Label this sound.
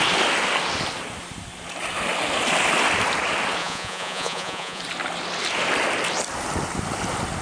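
waves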